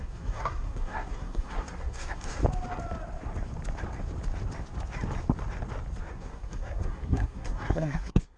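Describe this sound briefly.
Running footsteps on dirt and dry leaves.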